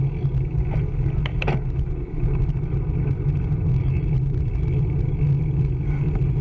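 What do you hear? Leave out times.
Steady low rumble of wind buffeting a bicycle's handlebar-mounted camera while riding, mixed with city street traffic.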